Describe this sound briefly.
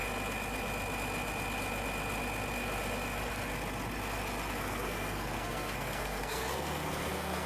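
Caterpillar Challenger MT865C rubber-tracked tractor's diesel engine running steadily under load, pulling a disk harrow through stubble.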